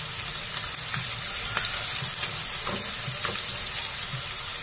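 Onions and Kashmiri red chilli powder sizzling in hot oil in a kadhai, a steady crackling hiss, with a few light scrapes as the mixture is stirred.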